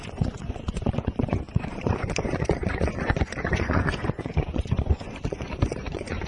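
Fingertips tapping and rubbing on the silicone ears of a binaural microphone: a quick, irregular run of deep, muffled thumps, several a second.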